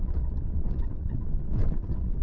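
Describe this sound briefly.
Pickup truck driving on a rough, potholed dirt road: a steady engine and tyre rumble with occasional knocks and rattles as it goes over bumps.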